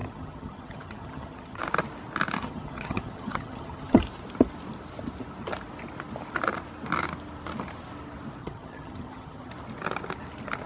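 Goat hooves scraping and clattering on a hard surface in scattered clusters, with two louder thumps about four seconds in.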